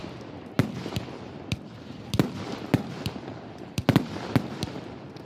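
Aerial fireworks shells bursting in a string of irregular bangs, some coming in quick clusters, each one trailing off in echo.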